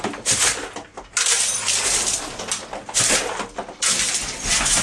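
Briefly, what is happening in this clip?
Handheld magnetic sweeper pushed and dragged over cardboard strewn with loose steel screws: a dense, steady clatter of screws clicking against each other and snapping onto the magnet, with scraping over the cardboard.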